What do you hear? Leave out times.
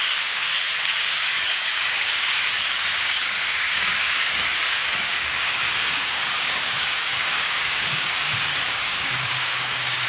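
HO scale model freight train rolling past on sectional track: a steady rushing clatter of small metal wheels on the rails, with a faint low hum coming and going a couple of times.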